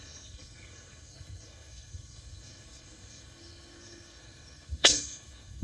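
A single shot from a PCP air rifle: one sharp crack about two thirds of the way in, with a smaller low knock about a second and a half later.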